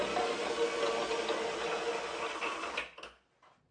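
Wooden toothed ratchet wheel of a home-made screw test press spinning fast, its pawl clattering quickly over the teeth. The clatter stops abruptly about three seconds in.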